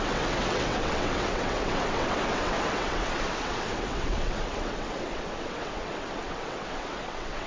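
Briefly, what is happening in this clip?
Ocean surf breaking on a beach, with wind rushing over the microphone.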